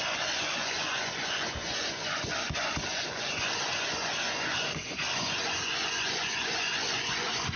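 Vacuum cleaner running steadily as its nozzle is worked over car floor carpet, with a few light knocks.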